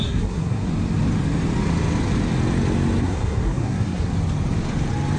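Yamaha RX 135's two-stroke single-cylinder engine running at fairly steady low revs while the motorcycle is ridden, with road and wind noise.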